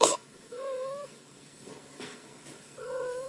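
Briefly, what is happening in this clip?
Domestic cat purring steadily under a belly rub.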